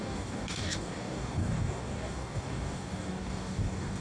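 Steady outdoor background noise on the microphone, with two quick high clicks just under a second in and a couple of soft low thumps later on.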